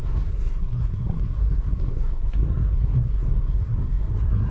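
Steady low rumble of a moving car heard from inside its cabin: road and engine noise of a 2008 Nissan Grand Livina being driven.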